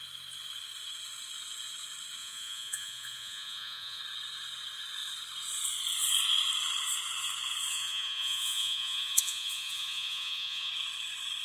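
P-SB7 spirit box radio sweeping through stations: a steady hiss of radio static from its small speaker that grows louder about five and a half seconds in, with a couple of brief clicks.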